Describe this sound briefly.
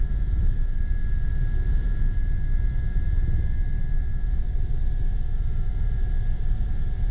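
Gazelle SA341C turbine helicopter in steady flight, heard inside the cabin: a loud, steady deep rumble of rotor and airflow with a steady high turbine whine over it.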